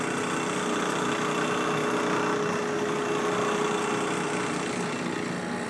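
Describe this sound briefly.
A spray rig's small engine runs steadily under the hiss of water spraying from a handgun.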